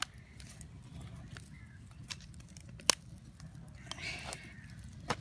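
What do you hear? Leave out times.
Wood fire crackling with a few sharp pops.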